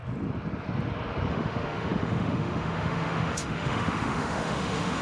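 Highway traffic going past: a steady rush of tyre and engine noise with a low rumble, swelling over the first two seconds and then holding. A single sharp click comes about three and a half seconds in.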